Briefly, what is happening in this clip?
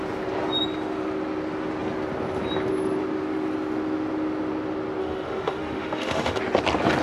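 Ford Bronco crawling slowly down a rocky trail: a steady engine hum over tyre and gravel noise.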